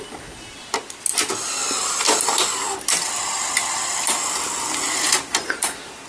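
Sony SL-2300 Betamax VCR taking in a cassette through its front slot, with a few clicks, then its loading mechanism running with a steady whir and scattered clicks as it pulls the cassette in and threads the tape.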